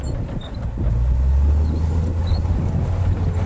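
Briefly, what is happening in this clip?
Shantui crawler bulldozer's diesel engine running under load as it pushes soil, a steady deep drone whose note rises and falls gently.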